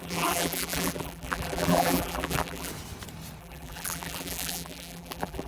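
Nylon backpack fabric rustling and scraping as hands open and rummage through its zippered compartments, with two louder bouts in the first half and a sharp click shortly after, then quieter handling.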